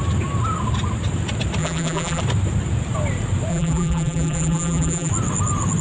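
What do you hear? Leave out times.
Quail calling faintly at a trap cage.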